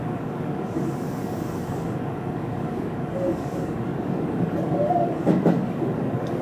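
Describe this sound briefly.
Hanshin electric train running, heard from inside the driver's cab: a steady rumble of wheels and motors.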